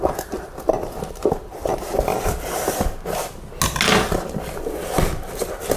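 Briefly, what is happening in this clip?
Cardboard box being cut along its tape with scissors and its flaps pulled open: scattered scrapes, taps and rustling of cardboard.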